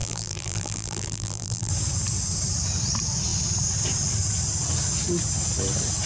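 Steady, high-pitched chorus of insects buzzing without a break, over a low rumble.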